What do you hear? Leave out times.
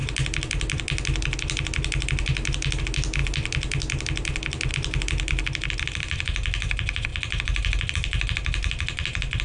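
Fast, continuous typing on a mechanical keyboard fitted with lubed Cherry MX Black linear switches, PBT keycaps and an FR4 plate.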